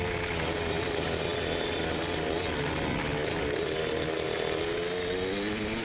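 Yamaha YZ two-stroke dirt bike engine running hard under a rider, its pitch rising and falling with the throttle.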